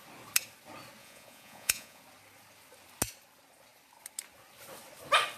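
Scissor-type pet nail clippers snipping through a dog's toenails: sharp clicks every second or so, two close together about four seconds in. Near the end the dog lets out a short yelp.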